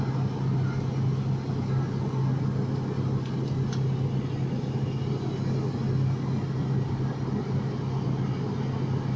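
Cabin drone of a turboprop airliner in flight, heard from a window seat beside the engine: a steady low propeller hum with one constant tone over even engine and airflow noise.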